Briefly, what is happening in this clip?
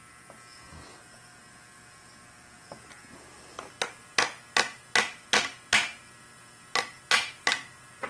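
Hammer blows on steel tools held against the bent steel flange of a Porsche 356 axle tube, tapping the dipped-over section back straight.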